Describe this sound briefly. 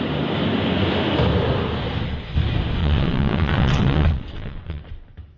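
Die-cast Spin Master toy monster trucks racing down a long plastic track: a loud rumbling rattle of plastic wheels on the track.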